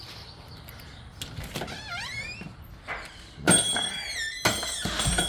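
A door being opened: a squeak that glides up and down in pitch about one and a half seconds in, then a sharp clunk of the latch near four seconds and more squeaking as the door swings.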